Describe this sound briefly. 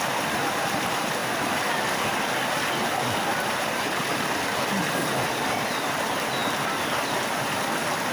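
Tubewell water gushing out of the outlet pipe into the concrete tank and churning the pool: a steady rushing of water.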